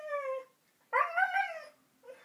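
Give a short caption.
Siberian husky "talking": a run of about eight drawn-out whining, howl-like calls, each arching up and falling in pitch, with short pauses between. The dog is excited and asking to go out for a walk.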